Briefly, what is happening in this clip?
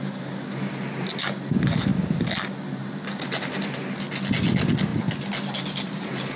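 Nail file rasping back and forth on acrylic nails in short runs of quick strokes, with soft handling thumps and a few clicks between them.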